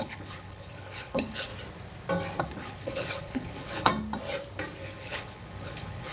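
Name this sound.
frying pan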